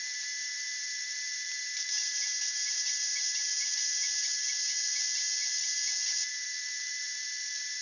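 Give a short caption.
Hobart Handler 190 MIG welder arc crackling and sizzling on steel in several separate weld runs.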